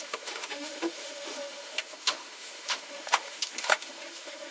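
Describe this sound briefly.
A mop worked over a tiled floor.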